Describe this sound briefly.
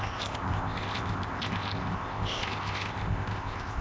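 A boxer dog splashing in a shallow rainwater puddle, its legs and muzzle sloshing the water as it noses a ball about.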